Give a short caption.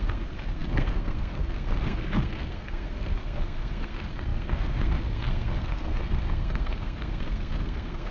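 Bicycle tyres rolling over a gravel path, a constant crunching crackle of grit, with wind rumbling on the microphone.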